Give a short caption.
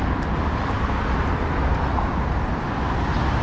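City street traffic: cars driving past with their engines and tyre noise, a steady rumble that swells as vehicles go by.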